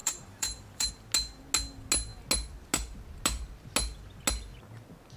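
A hammer driving a tent stake into hard ground: eleven sharp, evenly paced strikes, a little over two a second, each with a short metallic ring, stopping about four and a half seconds in.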